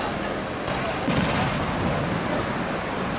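Distant aerial firework shells bursting: a small pop a little over half a second in, then two louder booms about two seconds apart, the first with a low rumbling tail, over a steady background hiss.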